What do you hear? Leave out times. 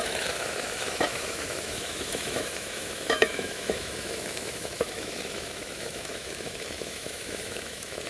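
Potato stew sizzling and bubbling in an aluminium pot over a wood fire while it is stirred with a wooden spoon.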